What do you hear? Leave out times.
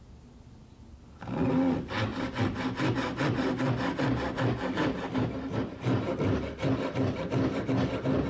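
Brass-backed backsaw cutting a kerf into a wooden panel by hand, in quick, even push-and-pull strokes, cutting along the layout lines that mark the tongue of a breadboard end.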